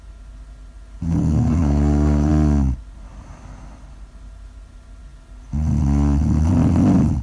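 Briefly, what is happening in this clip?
A sleeper snoring loudly.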